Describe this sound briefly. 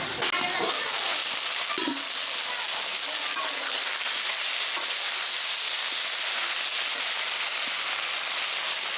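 Cut okra sizzling as it stir-fries in hot oil in a two-handled metal wok.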